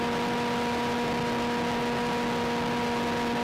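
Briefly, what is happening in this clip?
Steady radio-static hiss from an FPV video downlink's audio channel, with a steady whine of several tones held at one pitch over it.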